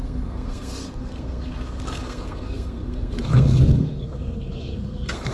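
Hooked carp splashing and swirling at the surface as it is played in toward the landing net, with one louder splash about three and a half seconds in, over a steady low hum.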